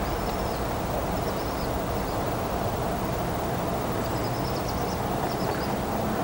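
Steady, quiet woodland background with faint, thin high chirps from small birds: one near the start, a few about one and a half seconds in, and a quick run of them from about four to six seconds in.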